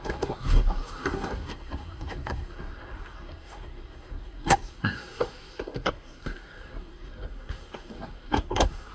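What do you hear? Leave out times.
Plastic dashboard trim in a VW Crafter cab being handled and pressed into place.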